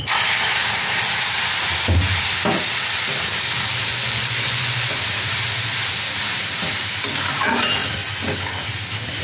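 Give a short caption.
Milk poured onto hot caramelized sugar in an aluminium wok sizzles.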